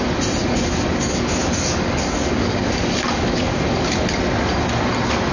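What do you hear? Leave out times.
Aerosol spray paint cans hissing steadily as paint is sprayed onto the surface of water in a tub, laying down a floating paint film for hydro-dipping.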